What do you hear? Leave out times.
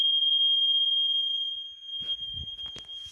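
Fire alarm panel trouble sounder giving one steady high-pitched tone, the sign of a no-AC-power trouble condition.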